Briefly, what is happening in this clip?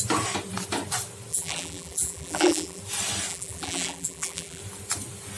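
Metal spatula scraping and tapping on a tawa griddle as butter-toasted pav buns are turned and shifted: a string of irregular clicks and scrapes.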